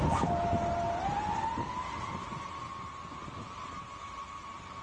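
A steady, siren-like high tone that dips lower in pitch for about a second and climbs back, over a low vehicle rumble. A brief knock comes about half a second in, and the whole gradually fades down.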